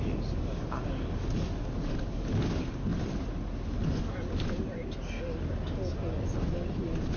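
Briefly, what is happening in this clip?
Inside a moving bus: steady engine drone and road noise as the bus runs along, with faint voices in the background.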